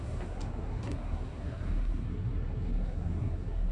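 Low, steady rumble of a moving vehicle heard from on board, with two faint clicks in the first second.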